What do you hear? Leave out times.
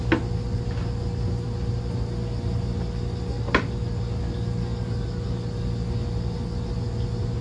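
An engine or motor running steadily with a low, even hum.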